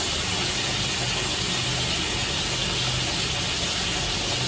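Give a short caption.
Water running into a filling bathtub: a steady rushing splash.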